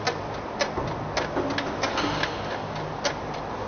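Rear stabilizer (anti-roll) bar of a Mercedes SLK200 (R172) working in its rubber bushing, giving a string of irregular clicks and short creaks. This is the 'kkugeok-kkugeok' bushing creak: the aged rubber has lost its oil and hardened, so the bar and the bushing move separately and knock against each other.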